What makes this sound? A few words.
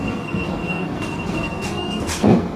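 tram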